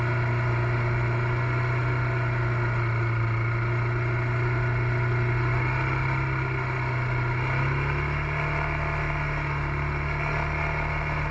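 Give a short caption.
ATV engine running at a steady speed.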